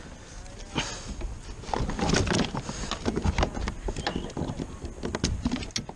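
Irregular knocks and clicks of gear and the landing net's handle against the plastic hull of a fishing kayak, busiest in the middle.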